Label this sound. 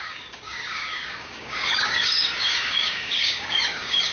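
bird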